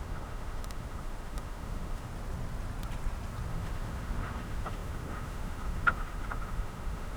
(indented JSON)
{
  "title": "바람이 나오는 날 Gusty day in Chuncheon",
  "date": "2020-05-05 11:30:00",
  "description": "바람이 나오는 날_Gusty day in Chuncheon",
  "latitude": "37.85",
  "longitude": "127.75",
  "altitude": "125",
  "timezone": "Asia/Seoul"
}